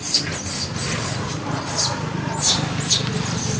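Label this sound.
monkey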